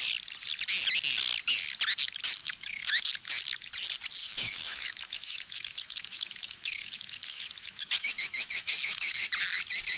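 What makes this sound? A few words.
swiftlet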